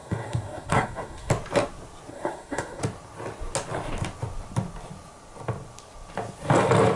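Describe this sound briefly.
Plastic K'nex rods, tubes and connectors clicking and rattling as hands press and move a built model. It is an irregular run of clicks.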